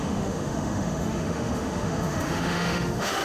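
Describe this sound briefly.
Pond-side outdoor ambience: a steady high insect drone.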